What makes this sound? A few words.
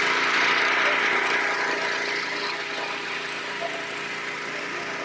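balloon burner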